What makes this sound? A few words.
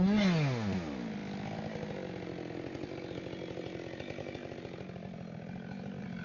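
chainsaw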